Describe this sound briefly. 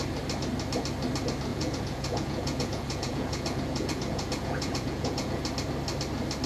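Steady low mains hum of running aquarium equipment.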